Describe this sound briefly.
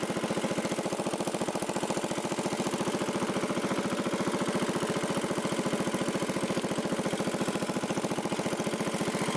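1967 Sears Suburban 10 garden tractor's engine running steadily at working speed while the tractor pushes snow with its front plow blade.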